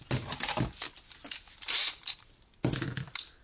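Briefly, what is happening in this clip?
Hand tools and small parts being picked up, set down and shuffled on a workbench.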